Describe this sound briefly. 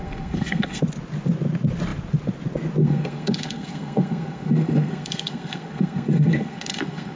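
Socket wrench and metal tools clicking and clinking irregularly while the upper starter motor bolt is undone on a VW 1.9 TDI, over a faint steady hum.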